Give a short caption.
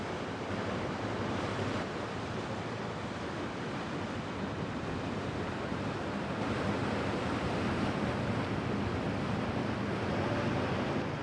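Loaded Rhine motor cargo ship passing close: a steady rush of its bow wave and hull wash through the water, over the low hum of its Cummins KTA50-M diesel engine.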